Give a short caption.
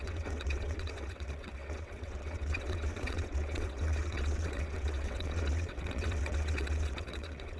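A mountain bike riding over a dirt forest trail: tyre noise on the dirt and the bike rattling, with scattered clicks and knocks over bumps and a steady low rumble throughout.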